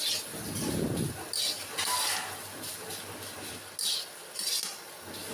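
Spatula scraping and stirring mashed potatoes around a kadhai as they fry in masala, several separate scraping strokes, with a low rumble about half a second in.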